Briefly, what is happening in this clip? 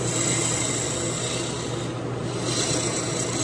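Jet wood lathe running while a shaping tool cuts a spinning bocote duck-call blank: a continuous scraping hiss over a steady low hum.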